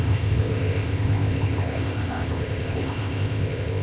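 Semi-automatic hydraulic single-die paper plate machine running with a steady low motor hum.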